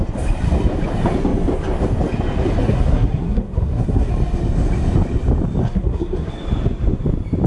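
Amtrak Amfleet passenger coaches rolling past on steel wheels: a steady, loud rail rumble with clattering over the rail joints and switches.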